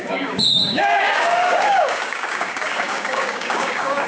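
A thump on the wrestling mat, then a short, sharp blast of a referee's whistle about half a second in, stopping the action. Spectators shout over it.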